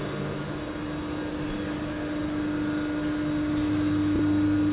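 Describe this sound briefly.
STS DME01 electric drum mixer running, turning a clamped 200-litre steel drum end over end.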